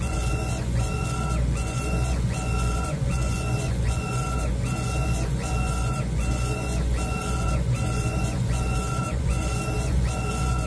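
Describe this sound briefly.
Laguna laser engraver working on a bamboo board: a steady whir with a motor whine that switches on and off evenly over and over as the laser head moves back and forth.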